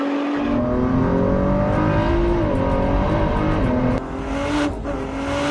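Ford GT's twin-turbo V6 being driven hard on a race track, its pitch rising and falling as it accelerates and shifts. About four seconds in it briefly drops in loudness, then climbs steadily in pitch again.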